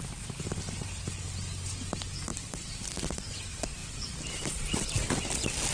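Irregular sharp clicks and knocks, with a quick run of four or five about two and a half seconds in, over a faint low rumble.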